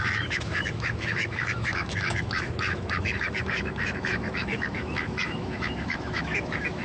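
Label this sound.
duck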